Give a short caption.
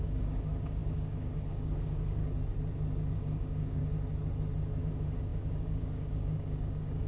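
A small truck's engine idling while stopped, heard from inside the cab: a steady low hum with no change in pitch.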